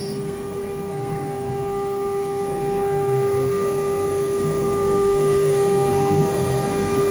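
UG-1325 woodworking CNC router engraving an MDF sheet: the spindle runs with a steady whine while the bit cutting the board adds a rough, uneven noise beneath it, getting gradually louder.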